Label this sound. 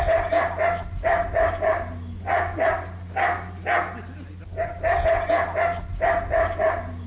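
dog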